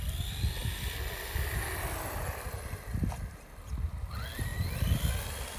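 Electric whine of two 350 W hoverboard hub motors driving an RC chassis, gliding up and down in pitch as it speeds up and slows, with a sharp rise about four and a half seconds in. Low gusting rumble of wind on the microphone underneath.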